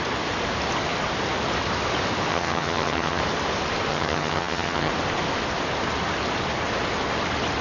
Sound of the waves, Stream sound, Aircraft flying through
Zoom H2n MS+XY